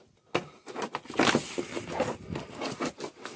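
Irregular scraping, rubbing and rustling with light knocks, starting about half a second in, as something is worked loose by hand on a car's bare metal floor pan.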